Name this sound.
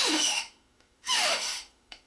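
file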